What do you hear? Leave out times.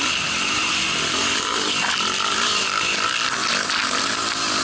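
Racing quad (ATV) engine heard from an onboard camera, its revs rising and falling again and again through the gears and corners, under a heavy rush of wind noise on the microphone.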